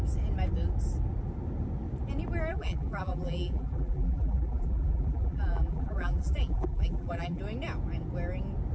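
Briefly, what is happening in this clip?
A woman talking over the steady low rumble of a car on the road, heard inside the cabin.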